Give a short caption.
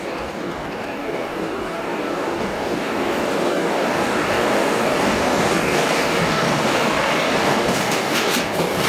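Electric-hauled container freight trains rolling past at speed.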